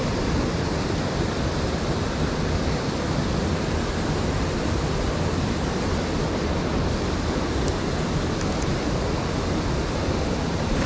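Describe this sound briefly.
Steady rushing of a clear mountain stream's current running over rocks and boulders.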